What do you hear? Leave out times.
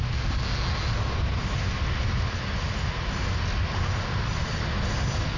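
Steady low rumble of water rushing through a river dam.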